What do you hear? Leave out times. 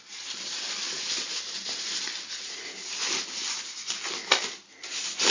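White packing tissue crinkling and rustling as it is lifted and handled out of a cardboard box, with several louder rustles along the way.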